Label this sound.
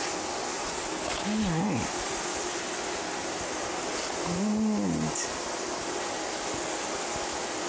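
human voice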